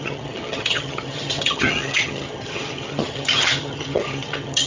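A person chewing a mouthful of a breaded soya southern fried fillet in a bread bun, with soft mouth clicks and smacks at irregular intervals.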